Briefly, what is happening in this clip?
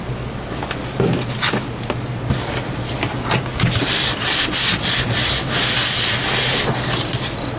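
Hands pressing and rubbing card stock, smoothing a glued paper panel down onto a card.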